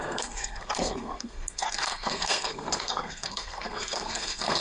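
A knife cutting an offset away from the thick, fibrous stem of an old anthurium: faint crunching and crackling, with a few sharper clicks as the blade works through, and leaves brushing against the hands.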